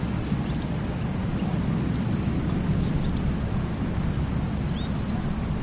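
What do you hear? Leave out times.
Steady low rush of moving water, heard as an even rumble, with scattered short, faint, high chirps throughout.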